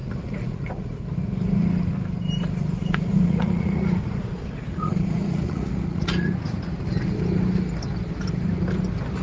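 A motor running steadily with a low hum that swells and eases, with scattered small clicks and a loud double knock about six and a half seconds in.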